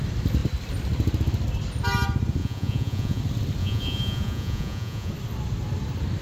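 Street traffic with engines running, and a vehicle horn giving one short honk about one and a half seconds in.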